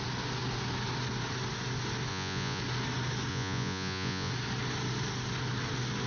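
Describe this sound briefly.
Claas combine harvester at work, its engine and machinery giving a steady drone with a high hiss.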